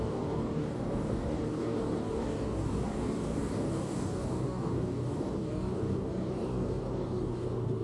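Motor scooter engine running at a steady low road speed, a constant hum mixed with road noise.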